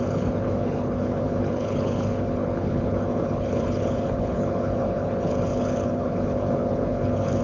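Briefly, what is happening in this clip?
Long-haired tabby cat purring faintly while its chin and cheek are scratched.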